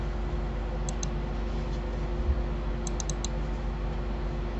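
Computer mouse button clicking in quick pairs: double-clicks about a second in, two more in quick succession about three seconds in, and another near the end, over a faint steady hum.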